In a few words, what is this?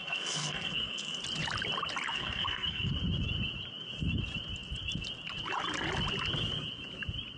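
canoe paddle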